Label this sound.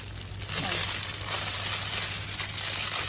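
plastic packaging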